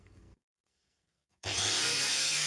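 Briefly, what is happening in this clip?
Angle grinder with an abrasive disc cutting steel.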